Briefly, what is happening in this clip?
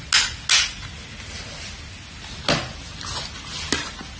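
A few sharp plastic clicks and taps as a battery is pushed into an action camera's battery slot and the camera is handled and set down.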